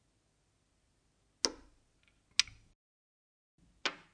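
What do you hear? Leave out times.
Brio painted wooden blocks set down and snapped together by their magnets on a wooden toy train chassis.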